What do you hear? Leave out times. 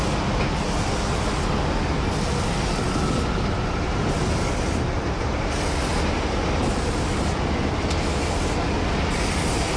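Aerial ladder fire truck's engine running steadily, a constant low rumble heard from up on the ladder.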